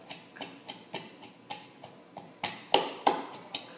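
Wooden pestle pounding garlic cloves in a wooden mortar (a Puerto Rican pilón): a steady run of short knocks, about three or four a second, with two louder strikes about three seconds in.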